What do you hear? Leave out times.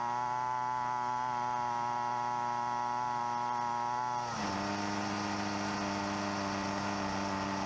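Pocket bike's small two-stroke engine buzzing at high revs as it rides.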